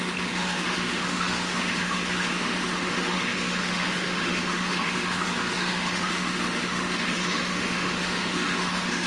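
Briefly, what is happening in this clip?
Aquarium water bubbling and trickling without a break from the tank's air stream and filter, over a steady low hum.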